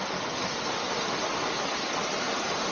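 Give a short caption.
Waterfall: water falling and rushing in a steady, unbroken hiss, with a few faint clicks over it.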